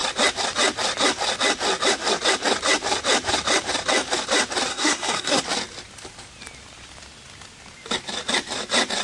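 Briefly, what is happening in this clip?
Wooden bucksaw cutting through a branch in quick, even back-and-forth strokes.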